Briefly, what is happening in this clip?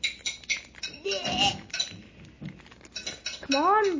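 Hard plastic toy blaster parts clicking, tapping and rattling against each other as they are handled and fitted together, many small sharp clicks throughout. A child's voice hums or makes wordless sounds several times between them.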